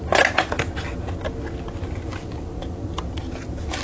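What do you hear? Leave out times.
Panini Prizm blaster box being torn open and its foil-wrapped card packs handled: scattered crinkling and tearing.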